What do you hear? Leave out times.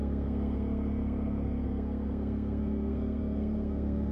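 Can-Am Outlander XMR 850 ATV's V-twin engine running at a steady, even pitch while the quad cruises along.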